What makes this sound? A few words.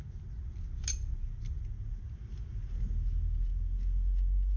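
rumble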